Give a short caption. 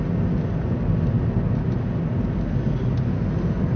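Car on the move.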